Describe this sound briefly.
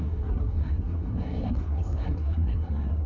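Steady low rumble of a moving car heard from inside the cabin, running without a break under a woman's talking.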